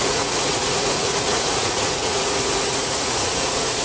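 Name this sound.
machinery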